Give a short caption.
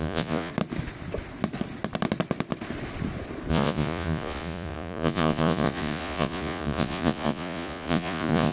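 Aerial fireworks display.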